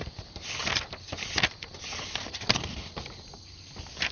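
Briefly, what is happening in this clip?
Irregular rustling and crackling as things are rummaged through by hand, searching for a misplaced gift.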